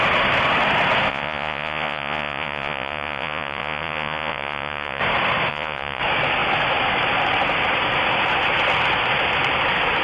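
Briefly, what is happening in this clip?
Hailstorm: a dense, steady roar of hailstones and heavy rain pelting rooftops.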